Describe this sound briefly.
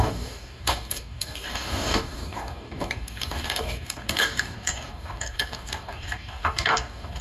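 Scattered clicks and taps of a dipstick being worked back into its tube in a jet ski's engine bay.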